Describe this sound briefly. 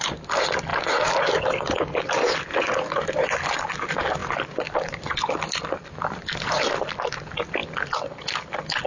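Braised pork knuckle being torn apart by gloved hands and eaten: a run of wet, sticky tearing and smacking sounds in many short clicks.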